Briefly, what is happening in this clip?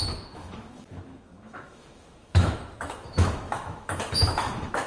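Table tennis rally.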